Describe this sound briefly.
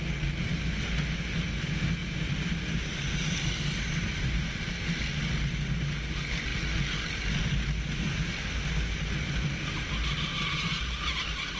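Racing kart's engine running at speed, heard from onboard the kart, with a steady low rumble throughout.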